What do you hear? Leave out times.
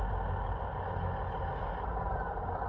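Class 150 DMU diesel engine sound from a model train's DCC sound decoder, played through the model's small speaker.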